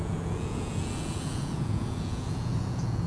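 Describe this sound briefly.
Thin, high whine of a 75 mm Eachine Novice-I whoop drone's motors in flight, gliding up and down in pitch as the throttle changes, heard faintly over a louder steady low rumble.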